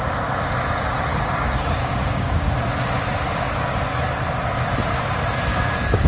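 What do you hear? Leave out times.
Claas Trion 650 combine harvester running steadily while harvesting, its engine and threshing machinery giving a constant hum, with a tractor and grain trailer working alongside.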